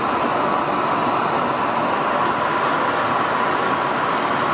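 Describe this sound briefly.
Steady in-flight cabin noise of a Boeing 737-800 with CFM56-7B engines: airflow and engine hum.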